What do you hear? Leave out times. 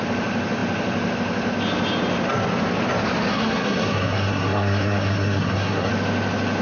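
A motorcycle tyre being mounted on a tyre-changer machine.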